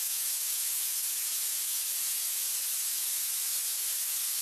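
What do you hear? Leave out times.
Blue noise: a steady, unchanging hiss weighted toward the high frequencies, thin in the bass.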